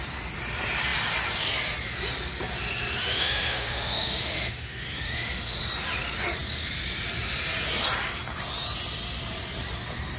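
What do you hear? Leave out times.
Brushless electric RC car driving at speed, its motor whine rising and falling in pitch in several swells as it speeds up, slows and turns, over a steady low rumble.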